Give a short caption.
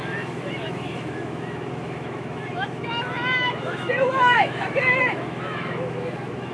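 Players' voices shouting on an open soccer field over a steady low hum of outdoor noise.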